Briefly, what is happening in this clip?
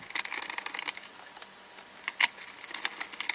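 Irregular small clicks and rattles of a hand screwdriver driving screws into a plastic car heater control housing, with the plastic unit and tools handled on the bench.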